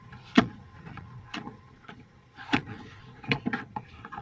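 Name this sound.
light housing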